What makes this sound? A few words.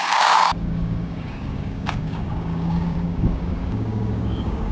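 RC truck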